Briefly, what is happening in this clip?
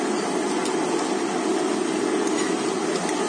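A steady, loud mechanical drone with no change in level, with a few faint clicks over it.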